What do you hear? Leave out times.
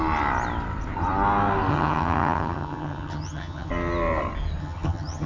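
Several cattle mooing, one long call after another, often overlapping.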